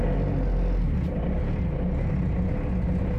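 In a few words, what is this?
skid steer engine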